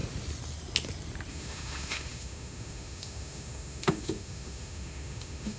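A few faint knocks and clicks as a long plastic PVC pipe is shifted and handled at the water's edge, two of them close together about two-thirds of the way in. A steady, faint high-pitched whine runs underneath.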